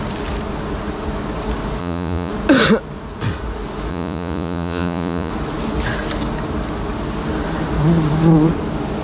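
A swarm of disturbed wild honeybees buzzing steadily around a freshly cut nest. About three seconds in, one brief loud sound slides sharply down in pitch.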